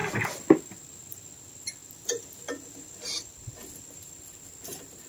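Clicks and clatter of parts being handled at a truck's front disc brake caliper bracket: a burst of clatter in the first second, then scattered light taps.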